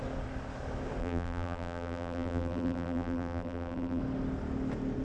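Small boat's outboard motor running steadily at low revs, with wind buffeting the microphone.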